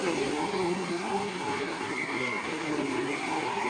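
Steady low-pitched background hum, even throughout.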